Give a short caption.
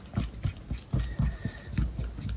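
Wooden craft stick stirring acrylic paint into a PVA pouring-medium mix in a plastic cup.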